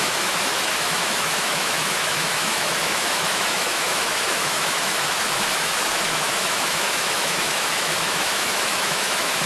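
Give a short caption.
Fast-flowing forest creek: a steady, dense rush of running water with no pauses or changes.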